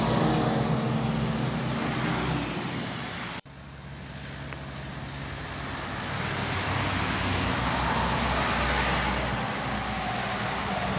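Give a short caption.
Heavy diesel trucks passing close by on a highway. First an International tractor-trailer's engine runs steadily.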